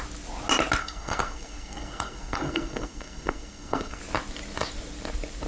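A piece of dense, dry edible clay (the 'Ryzhik' or 'Podsolnukh' variety) is bitten off with a sharp crack just after the start, then crunched and chewed with irregular small clicks.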